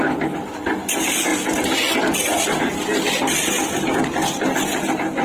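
Half-bag mini tilting-drum concrete mixer with a 2 HP single-phase electric motor running, its drum turning with a continuous metallic rattle and clatter over a steady hum.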